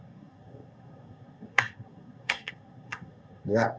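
Four faint, sharp computer-keyboard key presses in the second half, spaced unevenly.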